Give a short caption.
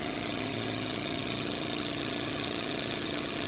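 Kubota two-cylinder diesel running steadily at raised revs, belt-driving a Bosch alternator under charging load, with the whir of the alternator's internal cooling fan, which has quite a wind to it.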